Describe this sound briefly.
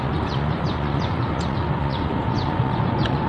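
Outdoor background noise: a steady rumble with a fast, faint high ticking throughout.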